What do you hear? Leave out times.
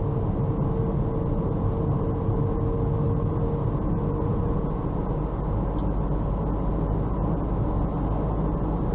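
Steady road and tyre noise from a car driving on a snow-covered road, heard from inside the cabin.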